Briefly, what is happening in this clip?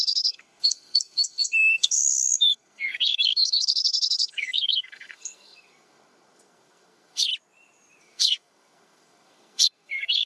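Sparrow chirping: several quick rattling runs of high chirps.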